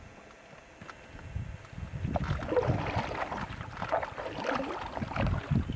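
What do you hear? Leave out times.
Canoe paddles dipping and pulling through lake water in irregular splashing strokes, with wind buffeting the microphone.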